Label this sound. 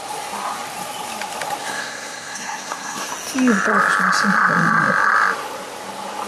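ambience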